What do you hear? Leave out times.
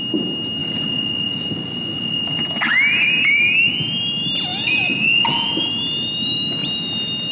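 Sound installation giving steady high, pure tones.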